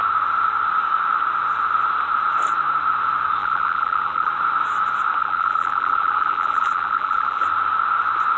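Dense chorus of periodical cicadas (17-year cicadas) in the trees: one steady, high drone that neither rises nor falls.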